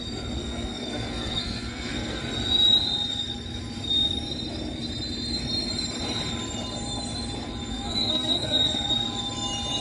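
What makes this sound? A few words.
train wheels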